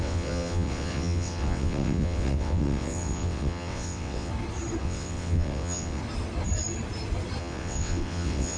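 A local passenger train running through a station, heard from inside the carriage: a steady rumble of wheels on rail, with brief high-pitched squeaks coming back now and then from a few seconds in.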